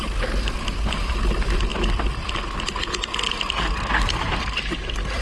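Mountain bike rolling along a dirt and dry-leaf trail: a steady low rumble of wind and tyre noise, with a quick run of rattling clicks from the bike about two and a half seconds in.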